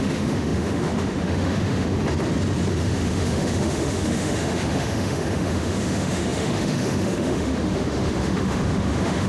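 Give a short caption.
Freight cars of a mixed manifest train rolling past at close range: steel wheels running on the rails in a loud, steady rush of noise.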